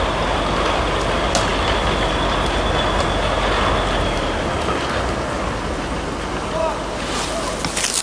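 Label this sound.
tracked vehicle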